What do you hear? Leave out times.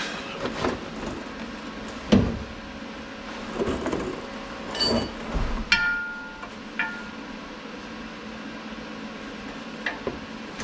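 Knocks and clatter of someone getting into position under a van.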